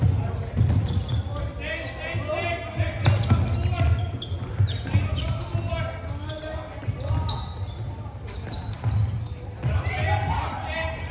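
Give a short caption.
Floorball play in an echoing sports hall: players' voices calling out in bursts, sharp clacks of sticks on the plastic ball, and low thuds of feet and play on the hall floor.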